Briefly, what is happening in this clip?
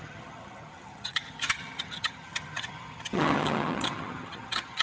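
Small metal parts clicking and clinking as they are handled and fitted by hand on a bag sealing machine, over a steady machine-room hum.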